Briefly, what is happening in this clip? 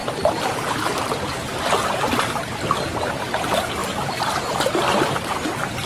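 River water flowing and sloshing as a person wades in it.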